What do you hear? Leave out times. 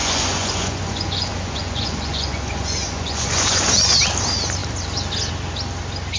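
Palila (Hawaiian honeycreepers) calling: many short, high chirps throughout.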